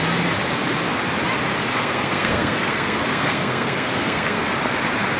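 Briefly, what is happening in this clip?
River water rushing steadily over rocks and boulders.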